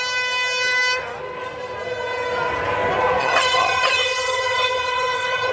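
A horn sounding one steady high note almost without a break, joined about three and a half seconds in by shorter horn toots that drop in pitch as they end, over crowd noise.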